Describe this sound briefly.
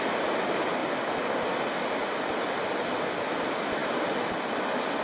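A steady, even rushing noise like water pouring, starting abruptly and holding level without change.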